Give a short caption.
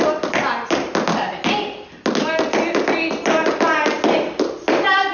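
Tap shoes striking a hard studio floor in quick rhythmic strokes as a tap dancer steps through a routine, with a woman's voice speaking over them.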